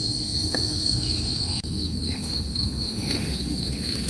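Insects trilling: a steady high-pitched tone that breaks into an even pulsing beat about one and a half seconds in, over a faint low hum, with a few faint clicks.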